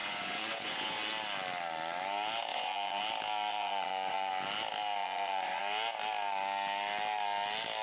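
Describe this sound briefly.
Big two-stroke chainsaw ripping a log lengthwise into planks.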